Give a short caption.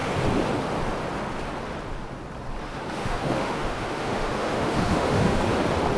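Sea waves.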